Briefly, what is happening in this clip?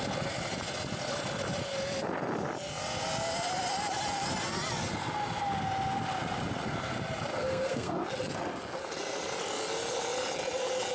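CZEM Drill One electric dirt bike under way: its motor whine rises and falls in pitch with speed over a rough noise of wind and terrain.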